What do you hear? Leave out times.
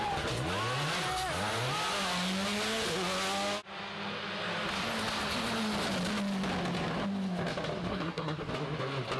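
Rally cars at racing speed, their engines revving hard and dropping back again and again as they accelerate, change gear and brake through the corners.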